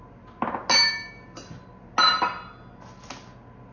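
A small ceramic bowl and a spatula knocking against the rim of a glass mixing bowl as dried cherries are scraped out into stiff cookie dough: a few sharp clinks, two of them louder and ringing briefly.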